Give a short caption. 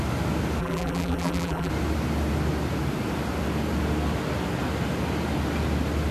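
Express passenger train's carriages rolling past the platform: a steady rumble with a low engine hum.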